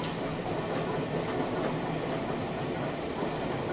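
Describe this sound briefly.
Sendai City Subway 1000N series train running, heard inside the car: a steady rumble of wheels on track with no motor whine.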